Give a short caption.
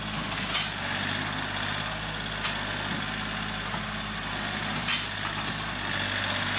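Compact tractor engine running steadily while it works through tall grass with a rear blade.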